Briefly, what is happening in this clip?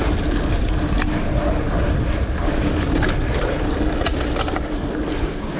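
Mountain bike being ridden along a dirt trail: a low rush of wind over the microphone.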